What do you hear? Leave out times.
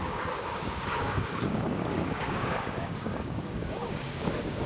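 Wind buffeting the microphone, a steady rushing noise heaviest in the low end, with the wash of sea water beneath it.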